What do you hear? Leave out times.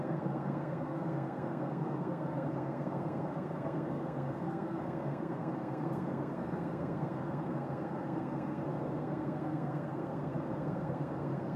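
Steady cabin noise of an airliner in cruise, heard from inside the cabin: an even, unbroken drone of engines and airflow.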